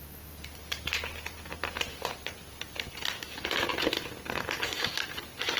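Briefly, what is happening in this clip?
Paper packaging handled in irregular bursts of rustling and clicks: a folded paper instruction leaflet from a hair-dye kit being pulled out and unfolded.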